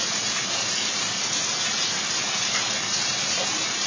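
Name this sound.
hail and rain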